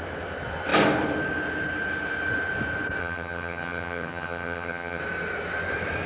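Indiana Harbor Belt diesel road-switcher locomotive rolling slowly past with its engine running steadily. There is a sharp bang about half a second in, and a thin high whine that rises slightly near the end.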